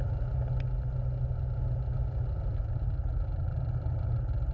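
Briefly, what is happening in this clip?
Light aircraft engine running steadily at low power, with wheel rumble as the plane rolls along the runway and taxis, heard from inside the cockpit.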